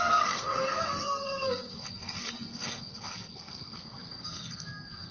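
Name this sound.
rooster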